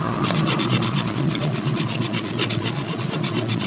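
Black pen scribbling rapidly back and forth on sketchbook paper, shading in a small area; a faint scratching of quick, even strokes.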